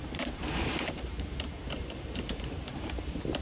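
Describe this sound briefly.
Small sharp clicks and clinks of plastic and metal parts being handled on an opened netbook's underside as the RAM module is pressed into its slot.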